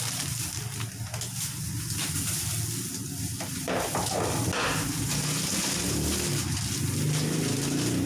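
Clear plastic packaging bags and plastic gloves crinkling and rustling as they are handled, with a couple of louder crackles about halfway through.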